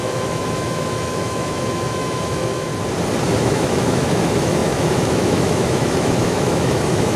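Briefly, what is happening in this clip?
Steady roar of jet engines and airflow heard inside a KC-10 Extender tanker in flight.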